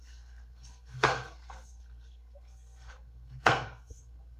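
A knife chopping on a cutting board: two sharp strikes about two and a half seconds apart, over a low steady hum.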